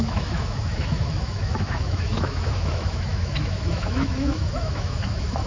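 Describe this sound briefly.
Forest ambience: a steady high-pitched insect drone over a low rumble, with scattered small clicks and a few brief low calls or voices.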